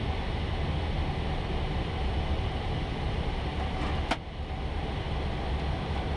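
Steady rush of airflow and air conditioning inside an Airbus A320 cockpit in flight, over a deep low rumble. A single sharp click about four seconds in, after which the hiss dips for a moment.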